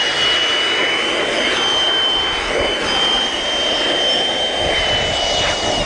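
Cordless leaf blower running at full speed, a high steady whine over a rush of air, blown along the base of a windshield and cowl; the whine winds down near the end as the blower is let off.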